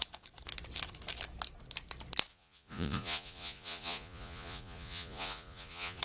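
Plastic foil trading-card pack wrapper being crinkled and torn open by hand, a run of rapid crackles and rips. The pack is sealed very tight and resists opening. A sharp rip comes about two seconds in, then a brief pause.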